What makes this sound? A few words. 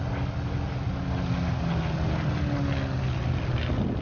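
aircraft engine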